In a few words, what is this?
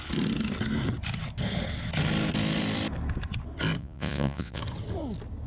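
impact driver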